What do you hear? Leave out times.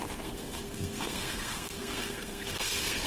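Gloved hands handling and turning a small cardboard product box: faint rustling and scraping in several bursts, with a few light clicks. A faint steady hum runs underneath.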